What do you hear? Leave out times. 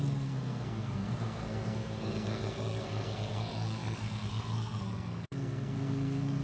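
Lamborghini Aventador SV's 6.5-litre V12 idling loudly, with a few short revs that rise and fall back to idle.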